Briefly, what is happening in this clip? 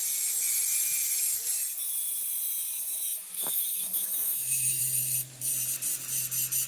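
Electric angle grinder grinding a broken metal gear held in a vise: a steady, high rasp of the disc on the metal over the motor's lower hum, with a few brief dips where the disc eases off the work.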